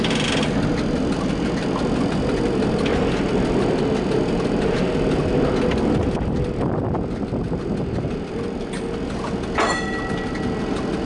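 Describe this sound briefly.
1960 Bern Standard streetcar running along the rails.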